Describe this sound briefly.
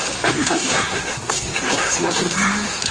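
Footsteps shuffling and crunching through dry fallen leaves on a forest trail.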